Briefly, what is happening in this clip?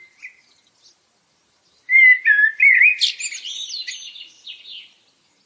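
A songbird singing.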